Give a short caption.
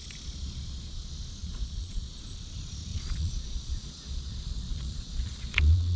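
Steady high insect chorus.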